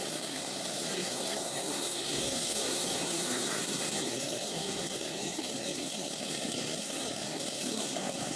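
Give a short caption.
Several racing lawnmowers' small petrol engines running together, a steady mixed engine drone.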